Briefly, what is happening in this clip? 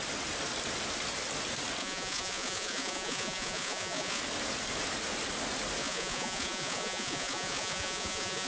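Heavy rain falling steadily on surfaces: a dense, even hiss flecked with fine drop ticks.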